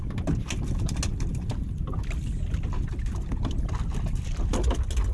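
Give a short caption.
Steady low rumble of wind and water around a small open fishing boat, with scattered sharp clicks and knocks from fishing line, fish and gear being handled.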